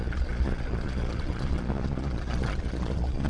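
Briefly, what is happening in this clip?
Wind buffeting the camera microphone and the Scott Voltage 720 mountain bike's tyres on a dry, rocky dirt trail during a fast descent, with frequent clicks and rattles from the bike.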